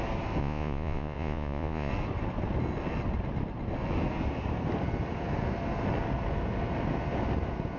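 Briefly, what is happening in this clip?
Yamaha BW's scooter riding along, its small engine running steadily under heavy wind noise on the camera microphone.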